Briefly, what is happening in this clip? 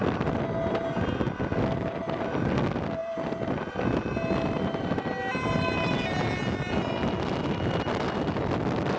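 Road and wind noise from a moving vehicle on a motorway, with wind buffeting the microphone, and an emergency-vehicle siren in the convoy sounding short repeating tones.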